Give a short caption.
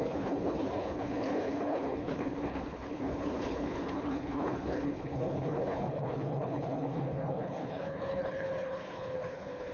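Tokyu Y500 series electric train running, heard at the gangway between cars: steady wheel-and-rail rumble.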